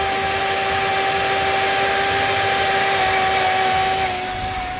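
Spindle milkshake mixer's motor running with a steady whine, its spindle blending a shake in a stainless steel cup. About four seconds in, the pitch dips slightly and the sound drops off.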